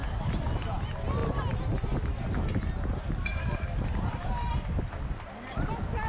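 Scattered, unintelligible calls and chatter from players and spectators at a baseball field, over a steady low rumble.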